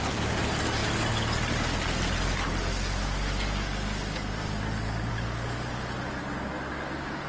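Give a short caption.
A 1947 Dodge WC half-ton pickup's flathead six-cylinder engine running as the truck drives past on a wet road, with tyre noise.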